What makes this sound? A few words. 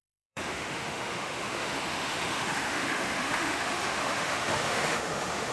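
stream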